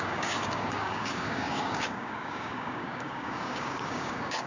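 Steady road traffic noise from a nearby street, a continuous wash of tyres and engines, with a few short knocks, the loudest near the end.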